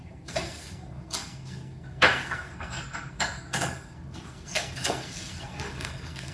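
Scattered light knocks and taps from marshmallows on lollipop sticks being handled and set upright on a tabletop, about eight in all, the loudest about two seconds in.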